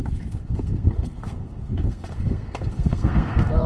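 Footsteps of many people walking down concrete stairs: a steady run of irregular low thuds, with voices talking among the walkers, one voice clearest near the end.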